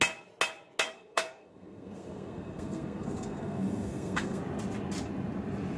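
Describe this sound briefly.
Hand hammer striking a red-hot 80CrV2 steel knife blade on a 66 lb cast steel anvil, each blow ringing, while the blade's tip is drawn out.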